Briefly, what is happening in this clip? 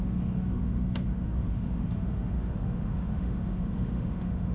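Cabin noise of a 500 series Shinkansen running at speed.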